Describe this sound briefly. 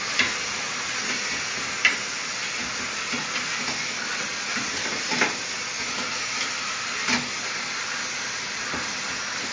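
Vacuum cleaner running with its flexible extension hose fed down a clothes dryer's lint-filter slot: a steady suction hiss, with several short sharp clicks and knocks spread through it as the hose works inside the duct.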